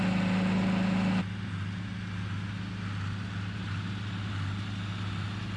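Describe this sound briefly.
John Deere tractor's diesel engine running steadily under load while pulling a small square hay baler.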